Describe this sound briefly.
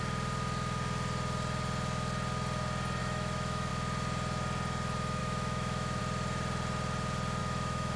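John Deere 300-series garden tractor engine idling steadily.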